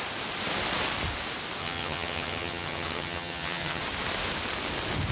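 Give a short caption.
Steady broad hiss of outdoor background noise.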